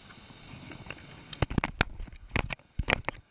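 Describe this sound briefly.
Wind buffeting the microphone and surf washing against jetty rocks, broken by several loud knocks and handling bumps.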